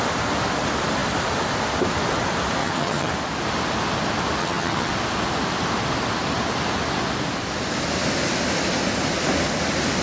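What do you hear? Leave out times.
Whitewater creek rushing through a narrow rock chute and cascading into a pool: a steady, even roar of water.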